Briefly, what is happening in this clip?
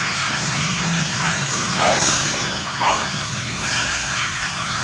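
Steady outdoor background hiss with scattered short crackles and rustles, like feet or bodies moving over dry leaf litter, and faint voices in the background.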